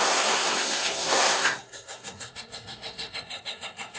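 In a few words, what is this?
scrub brush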